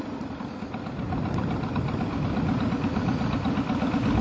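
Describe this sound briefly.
Kawasaki Vulcan Mean Streak 1600 V-twin motorcycle engine running under way, heard from the rider's seat.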